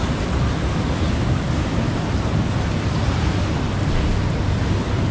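Steady rushing noise: wind buffeting the microphone, mixed with the splashing of the pool's water jets.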